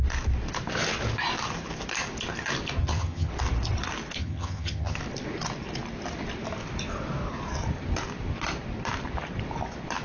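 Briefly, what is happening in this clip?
Close-miked wet slurping and sucking of seeded yellow jelly through a narrow clear tube, full of quick wet clicks and pops.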